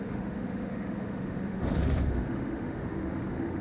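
Steady road and engine noise heard from inside a moving vehicle at highway speed, with a brief louder rush of noise about two seconds in.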